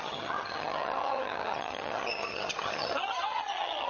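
Badminton players' court shoes squeaking on a wooden sports-hall floor: several short, sharp squeaks close together in the last second, after a few light clicks, with voices in the hall.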